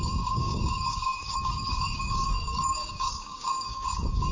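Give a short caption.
Khillari bullocks pulling a plough: jingling bells and hoof clops, over a steady high ringing tone, with low rumbles that come and go.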